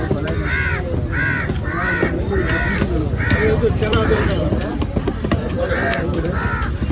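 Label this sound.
crow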